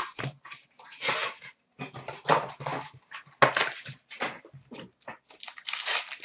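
Hockey card box and its foil card packs being handled and opened by hand: irregular crinkling and tearing rustles of wrapper and cardboard, in short uneven bursts.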